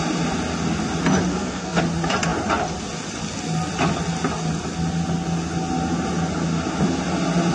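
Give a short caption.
RC model hydraulic excavator (a Cat 336 replica) running its hydraulic pump with a steady hum while the boom, arm and bucket dig wet clay. A few short knocks and scrapes from the bucket and tracks.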